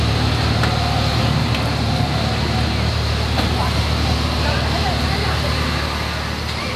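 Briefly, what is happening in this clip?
An engine running steadily at idle, a deep even hum, with street noise around it.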